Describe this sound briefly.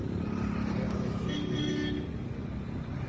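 Roadside background noise: a steady low rumble of passing traffic.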